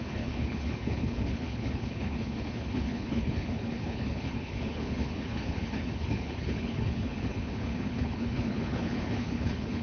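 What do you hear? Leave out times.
Indian Railways passenger coach running slowly through a station, heard from inside at an open window: a steady rumble of wheels on rail with a constant low hum.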